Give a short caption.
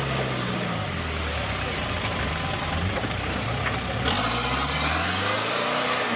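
Off-road 4x4 engine revved up and down over and over under load as the vehicle claws up a steep, muddy slope.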